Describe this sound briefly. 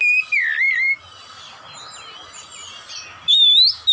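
Oriental magpie-robin singing in bursts of rich, varied whistled phrases with rapid up-and-down glides.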